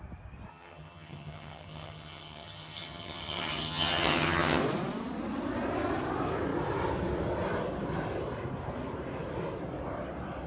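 Fouga CM-170 Magister jet making a low, fast flypast. Its high turbine whine grows as it approaches and is loudest about three and a half to four and a half seconds in, where the pitch drops sharply as it passes. The roar of its twin Turbomeca Marboré turbojets then slowly fades as it flies away.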